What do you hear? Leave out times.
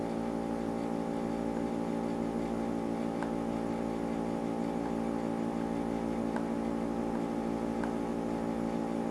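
Steady electrical mains hum in the recording, an unchanging buzz made of several stacked tones, with a few faint clicks scattered through it.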